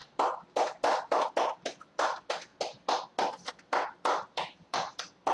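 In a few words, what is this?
massage strokes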